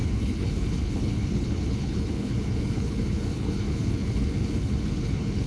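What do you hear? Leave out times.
Steady cabin noise of a Boeing 737-700 airliner in flight: the rumble of airflow and the CFM56-7B engines, with a steady low hum and a higher steady tone running through it.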